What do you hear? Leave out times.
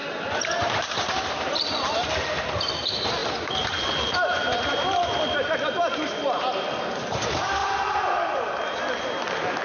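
Sabre fencing bout: fencers' feet stamp and thud on the piste, with sharp clicks among them. Voices call around the hall, and a high steady beep sounds a few times, which fits the scoring apparatus signalling touches.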